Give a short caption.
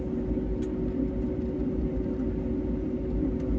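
Jet airliner cabin noise on the runway: a steady low engine hum with a steady drone tone in it.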